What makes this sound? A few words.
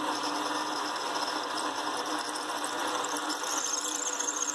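drill press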